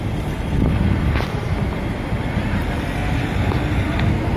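SMRT C151A metro train pulling away along an elevated track: a low rumble of the train that grows louder, with a couple of sharp clicks about half a second in, under wind noise on the microphone.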